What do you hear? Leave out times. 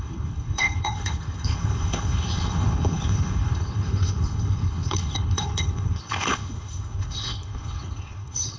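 Kitchen utensils clinking against a ringing bowl or dish in short bursts of quick strikes, as when stirring or scraping batter.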